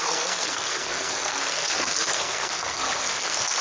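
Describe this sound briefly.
Shallow river running over rocks: a steady rush and trickle of water, with a few sharp splashes from children playing in it.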